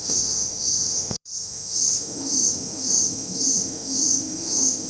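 Insects chirring outdoors in a high, even band that pulses about twice a second. The sound drops out for an instant about one and a half seconds in.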